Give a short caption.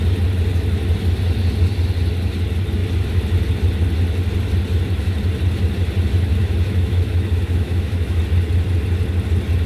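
Hitachi diesel-electric locomotive engine idling close by, a deep, steady drone that does not change.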